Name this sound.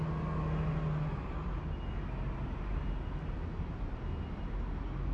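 traffic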